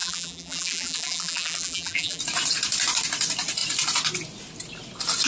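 A Javan myna bathing in a plastic water basin, its wings beating the water into rapid splashes and flicks of spray. The splashing comes in bouts, with a brief pause just under half a second in and a longer lull about four and a half seconds in before it starts again.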